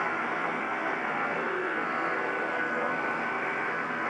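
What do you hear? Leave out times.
Indistinct chatter of several voices over a steady background of room noise, too blurred to make out words.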